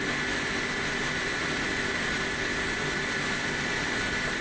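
Steady hiss and whir of a fan, with a faint high whine.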